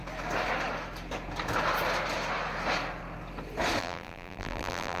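A JCB backhoe loader's diesel engine running while its bucket tears and crumples corrugated metal roofing sheets, giving repeated crashes and scrapes of sheet metal about once a second, the loudest about three and a half seconds in.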